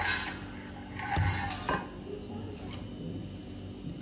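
Kitchen pots, dishes and utensils clattering: a few sharp knocks with a short metallic ring in the first two seconds, the strongest about one and a half seconds in.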